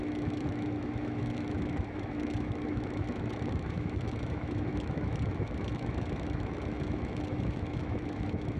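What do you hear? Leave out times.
Pair of 2006 Evinrude 200 hp E-TEC two-stroke V6 outboards running steadily at planing speed, a constant engine tone over a rush of wind and water from the wake.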